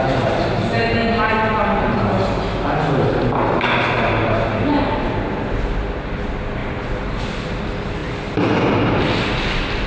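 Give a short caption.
Indistinct voices talking in a large room.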